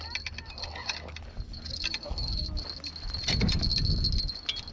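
Irregular small clicks and rattles of a fishing reel being handled, its drag just found to be set too loose, with a steady high-pitched tone behind.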